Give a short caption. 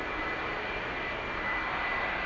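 Boeing 757 jet engines running: a steady rush with a thin high whine over it.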